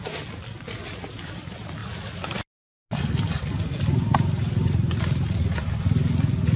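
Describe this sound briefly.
Dry leaf litter crackling and rustling under moving monkeys, in scattered sharp clicks.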